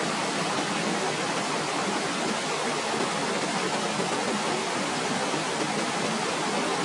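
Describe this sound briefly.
Waterfall: a steady, unbroken rush of falling water, with little deep rumble.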